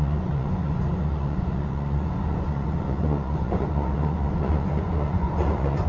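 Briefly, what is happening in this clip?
Hankyu 2300 series electric train running, heard from inside the car: a steady low rumble of wheels on rail.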